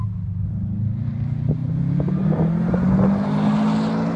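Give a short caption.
Subaru Impreza STI's turbocharged flat-four engine accelerating hard past close by.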